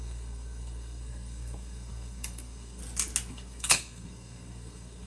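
Kitchen scissors snipping through lobster shell: a few sharp, crunching clicks in the middle, the last and loudest a little after three and a half seconds in, over a low steady hum.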